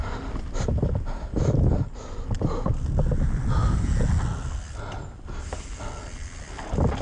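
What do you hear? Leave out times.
Mountain bike descending a dirt singletrack: steady wind rumble on the on-bike microphone, tyres rolling over dirt, and frequent clicks and knocks from the bike's parts over bumps. The rumble swells and eases in stretches.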